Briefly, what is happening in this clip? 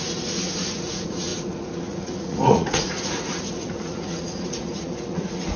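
Foam packing peanuts rustling and clicking as a hand stirs them in a cardboard box, over a steady low hum.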